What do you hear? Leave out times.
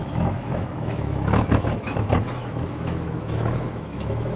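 M35A2 6x6 army truck, loaded with sugar cane, running at low speed as it crawls over a rocky track, with scattered knocks and clanks.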